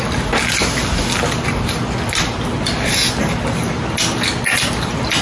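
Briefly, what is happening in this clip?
Close-up eating sounds: crispy fried chicken being bitten and chewed.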